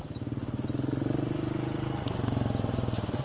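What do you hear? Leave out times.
Motorcycle engine running steadily at idle.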